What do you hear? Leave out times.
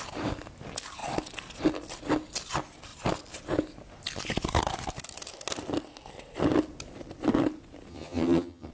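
Crushed ice being bitten and chewed close to the microphone.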